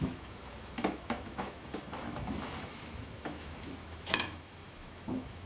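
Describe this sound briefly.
Irregular small clicks and taps of hands working binding strips and masking tape along the edge of an archtop guitar body.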